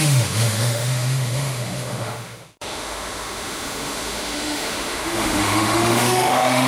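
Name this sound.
car engine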